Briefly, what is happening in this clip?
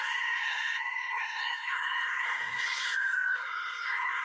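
A woman and two children screaming together in excitement: loud, long, high-pitched held screams of several voices at once. They start suddenly and break off and start again a few times.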